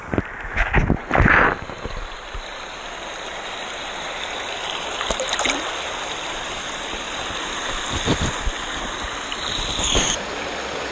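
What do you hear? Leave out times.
Action camera submerged in a shallow river: muffled sloshing with irregular knocks and bumps as it moves through the water.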